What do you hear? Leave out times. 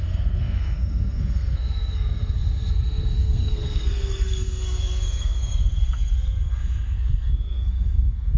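Whine of the Freewing JAS-39 Gripen's 80 mm electric ducted fan as the RC jet flies by.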